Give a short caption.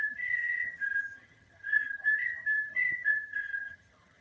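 Cockatiel whistling a tune in two phrases of short, clear notes stepping up and down in pitch.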